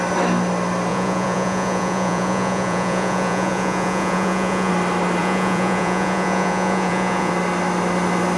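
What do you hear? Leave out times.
Supermax YCM-40 CNC knee mill cutting aluminium with an end mill: the spindle runs at a steady hum under the hiss of a mist coolant spray, with no change in the sound.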